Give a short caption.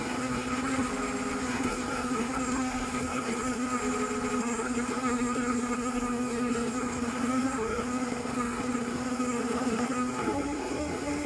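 ZMR250 250-size FPV quadcopter's brushless motors and propellers whining, heard through its onboard camera, the pitch sagging and climbing with throttle.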